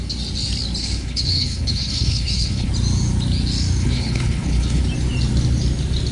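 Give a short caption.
Birds chirping over a steady low rumble.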